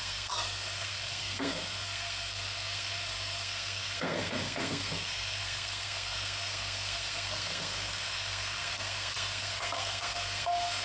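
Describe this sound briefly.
Shredded pork ham frying with a steady sizzle in a wok, stirred with a wooden spatula that scrapes and knocks against the pan.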